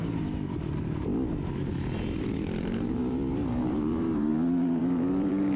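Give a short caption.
Yamaha 250 motocross bike's engine heard up close from on the bike, revving up and falling away again and again as the throttle is opened and shut around the track.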